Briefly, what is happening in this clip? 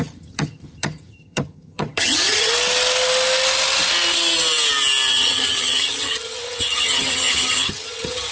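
A run of about eight sharp knocks.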